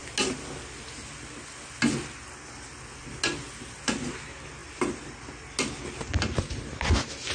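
A spatula stirring and tossing a stir-fry of beef, broccoli and cauliflower in a wok, giving irregular sharp knocks and scrapes against the pan, more of them close together near the end, over a faint sizzle.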